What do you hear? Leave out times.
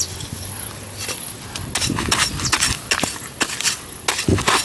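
Wood being chopped with a hand tool.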